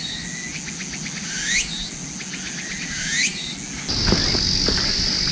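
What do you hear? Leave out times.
Insect sounds on a late-summer mountain top.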